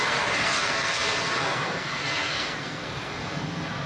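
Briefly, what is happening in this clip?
Twin turbofan engines of an Antonov An-178 transport jet at takeoff power during its takeoff roll: a loud, steady rush of jet noise with a high whine, fading as the aircraft moves away.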